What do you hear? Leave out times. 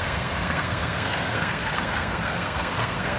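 Bachmann OO gauge Edward model locomotive running along the track with its coaches: a steady rolling noise of wheels on rails.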